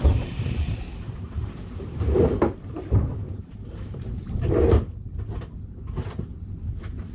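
Handling noise: a few dull knocks and thumps, the loudest about four and a half seconds in, over a low rumble of wind on the microphone, as a caught grouper and its madai lure are handled.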